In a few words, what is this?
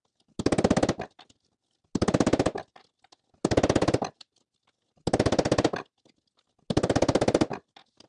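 hammer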